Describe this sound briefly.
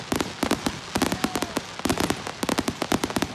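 Fireworks display.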